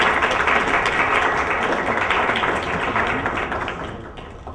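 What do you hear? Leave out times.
An audience applauding.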